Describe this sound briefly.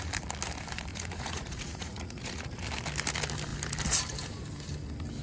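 Dry spaghetti strands clicking and rattling against each other and the pan as a bundle is tipped from its plastic packet into a pan of water, with the packet crinkling.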